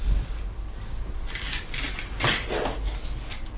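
A few short clicks and rustles of gloved hands handling small things on a table, the sharpest about two and a half seconds in, over a steady low hum.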